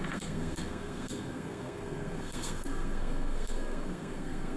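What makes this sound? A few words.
computer mouse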